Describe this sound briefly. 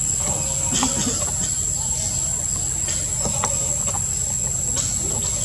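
Forest ambience: a steady, high-pitched insect drone, with scattered faint clicks and rustles.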